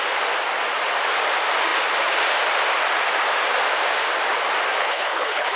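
Steady rushing hiss of sea water streaming past the hull of a moving cruise ship, even throughout with no distinct events.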